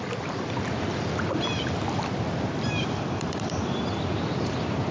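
Outdoor river ambience heard from a kayak: a low steady rush of wind and water, fading in at the start, with a few short bird chirps and a quick run of four sharp clicks about three seconds in.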